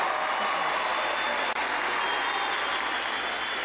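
Large audience applauding steadily, the clapping easing off a little near the end.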